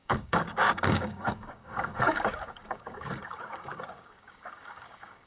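Sharp knocks and thumps on the plastic hull of a sit-on-top kayak, with water splashing, as the paddler climbs out into the shallows. A few more knocks come near the end.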